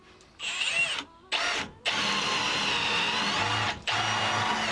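Cordless drill boring into a clamped wooden block. It starts with two short bursts, then runs in two longer steady spells with a brief stop between them, its motor whine wavering slightly under load.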